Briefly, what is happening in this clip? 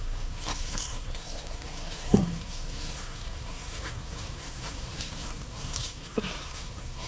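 Rice flour and water being mixed and kneaded by hand in a bowl: faint squishing and crunching of the damp flour, with a few light knocks.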